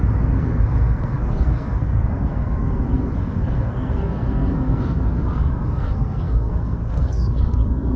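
Wind buffeting the microphone as a steady low rumble, with a few faint bird chirps about halfway through and again near the end.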